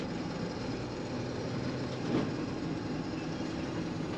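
Steady engine hum and road noise inside the cab of a box truck driving along.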